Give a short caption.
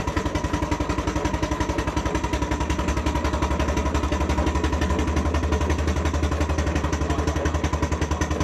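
Miniature steam traction engine driving along, its engine running with a rapid, even beat and its wheels rumbling over concrete, getting a little louder as it goes.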